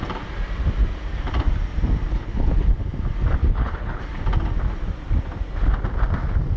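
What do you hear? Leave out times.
Wind buffeting the microphone of a hood-mounted camera over the low rumble of an off-road vehicle driving slowly along a rutted dirt trail, with irregular knocks and rattles as it rides over the bumps.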